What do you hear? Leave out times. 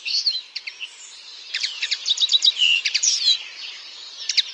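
Birdsong: varied phrases of rapid trills, chirps and whistles.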